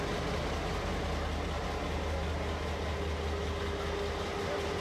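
Train engine running steadily: a low drone with a constant higher tone above it.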